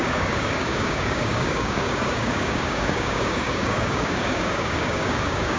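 Steady, even rush of running water and general din in an indoor waterpark, a constant noise with no distinct events.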